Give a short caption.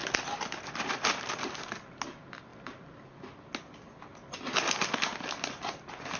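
Foil snack bag crinkling as it is handled, in two spells.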